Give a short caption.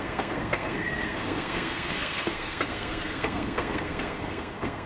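Electric commuter train passing close by a level crossing.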